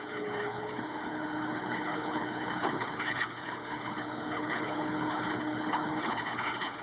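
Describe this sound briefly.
Skid-steer loader's engine and hydraulic auger drive running as the auger bores into soil and lifts out spoil. The engine's tone shifts with the changing load, and there are scattered short knocks.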